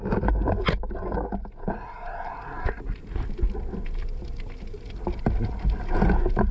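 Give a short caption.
Muffled underwater noise picked up through an action camera's housing: a steady low rushing of water with swells as the diver swims, broken by a few sharp knocks.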